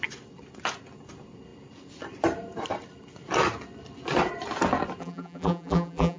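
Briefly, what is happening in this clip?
A crusty baked boule being handled on a wire cooling rack: the crust scrapes and crackles against the rack and the hands, with scattered clicks.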